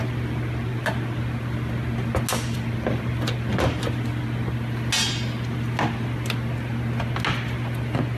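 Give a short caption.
Plastic push-pin retainers on a pickup's radiator core-support cover being pried out one after another with a hand tool, a couple of dozen irregular sharp clicks and snaps with a few short scrapes of plastic. A steady low hum sits under it.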